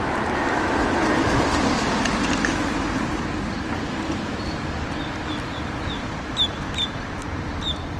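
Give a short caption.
2003 Jaguar XK8's 4.2-litre V8 and tyres as the car drives past.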